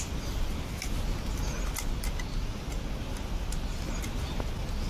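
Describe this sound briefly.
Hands tying thin cord around a wooden stick: small irregular clicks and light scrapes of cord and wood being handled, over a steady low rumble.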